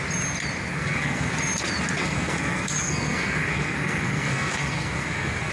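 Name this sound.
ambience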